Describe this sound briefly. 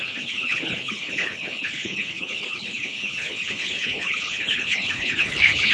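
A large flock of young FFG chicks, about 20 days old, peeping and cheeping together in a dense, continuous chatter.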